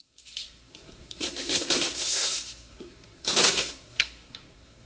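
Cardboard shipping box being opened by hand: packing tape tearing and cardboard rustling, with two longer bursts, the first about one and a half seconds in and the second near the four-second mark.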